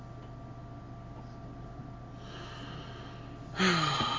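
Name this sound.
sigh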